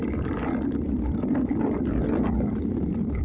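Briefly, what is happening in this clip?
Wind buffeting the camera's microphone as a mountain bike rides a rough dirt track at about 20 km/h, a steady low rushing noise, with the bike's tyres and frame rattling over the bumps in frequent small knocks.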